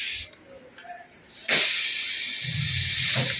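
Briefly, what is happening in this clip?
Pneumatic bag sealing machine.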